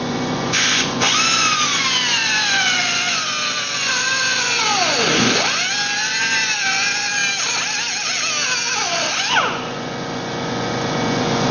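Pneumatic cut-off wheel cutting through the steel cage of a differential side bearing: a brief blip about half a second in, then a long high whine with grinding that sags in pitch as the disc bites into the metal, dips sharply near the middle and climbs back as the load eases, before the tool stops and winds down near the end.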